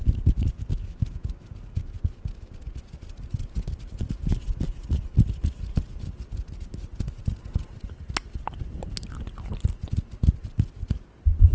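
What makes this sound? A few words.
finger flutters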